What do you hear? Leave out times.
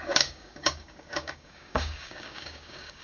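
Hands handling small 3D-printed plastic parts against a countertop: scattered light clicks, taps and scrapes as a glued piece is slotted into a handle, pressed and set down.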